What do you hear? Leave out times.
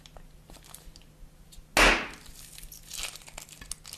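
Plastic zip-lock bags crinkling and thick slime crackling and squelching as it is squeezed out of the bags, in two long stretches.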